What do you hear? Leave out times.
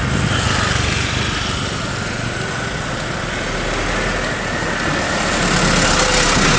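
Loaded Hino dump truck's diesel engine.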